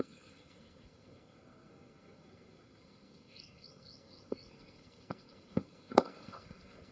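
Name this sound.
cricket bat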